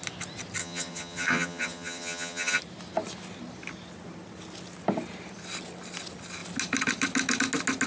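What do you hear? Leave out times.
Small metal parts of an Alvey fishing reel being handled: scattered light clicks and taps.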